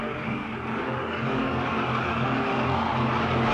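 Formation of twin-engine propeller aircraft flying over, a steady low engine drone that grows louder toward the end.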